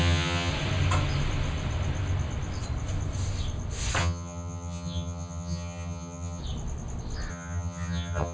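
A few sharp clicks and knocks of tools being handled at a workbench: about a second in, a louder one at four seconds and one near the end. A bird calls repeatedly in short falling notes through the second half.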